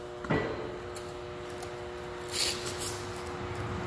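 Metal transmission parts being handled inside a Spicer 3053A gearbox case as the countershaft gears are worked into place: one sharp knock about half a second in, then soft scraping and rustling. A faint steady hum runs underneath.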